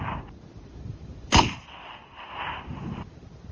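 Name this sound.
rifle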